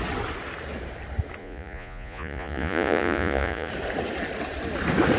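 Small waves washing up a flat sandy beach and swirling through the shallows, a rushing water noise that swells three times and is loudest near the end. Wind rumbles on the microphone underneath.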